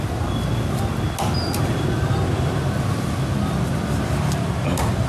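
A cleaver chopping roast pork on a wooden chopping block: a few sharp chops, one about a second in and two close together near the end, over a steady low rumble.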